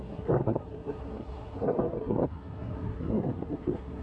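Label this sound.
wind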